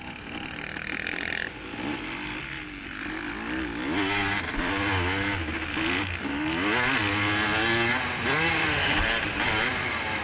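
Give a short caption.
Dirt bike engine revving up and down again and again as the bike accelerates and backs off around a motocross track, heard from the rider's own camera with wind rushing over the microphone.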